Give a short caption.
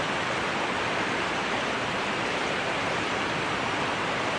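River water rushing steadily over rapids: a dense, even hiss that holds at one level with no breaks.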